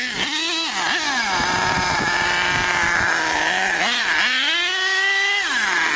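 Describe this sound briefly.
HPI Savage X nitro RC monster truck with a K5.9 engine driving, its high engine whine rising and falling several times as the throttle is opened and backed off.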